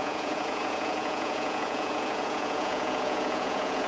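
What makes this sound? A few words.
sewing machine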